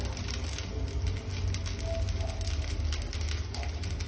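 Metal spoon spreading a sticky cinnamon-sugar and butter filling over rolled-out dough: faint soft scraping and squishing over a steady low hum.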